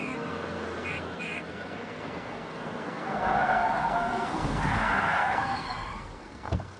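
Car driving with road noise, then tyres squealing loudly for about two seconds midway as it brakes hard to a stop, followed by a short knock near the end.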